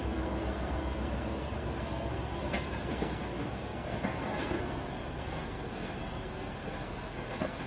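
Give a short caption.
Diesel engine of a 2M62U locomotive section (a 14D40 two-stroke V12) running as the locomotive pulls a departing train past.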